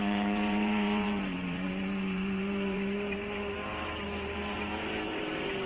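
Extra 300 aerobatic plane's engine and propeller running steadily in flight, with a slight drop in pitch about a second in.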